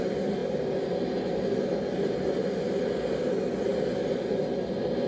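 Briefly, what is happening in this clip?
A forge running with a steady, unchanging noise while knife blades heat in it toward hardening temperature, just short of going non-magnetic before an oil quench.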